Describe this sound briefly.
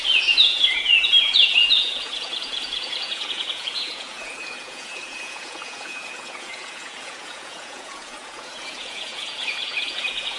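Songbirds singing in repeated phrases of quick high chirps, with pauses between phrases, over a steady background hiss.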